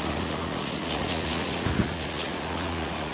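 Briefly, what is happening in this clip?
Surf washing on shore rocks with wind buffeting the microphone, under a steady low rumble.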